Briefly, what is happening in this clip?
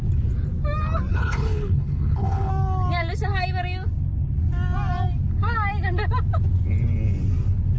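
Steady low road and engine rumble inside a moving car's cabin, with short, high-pitched voice sounds from a young child breaking in now and then.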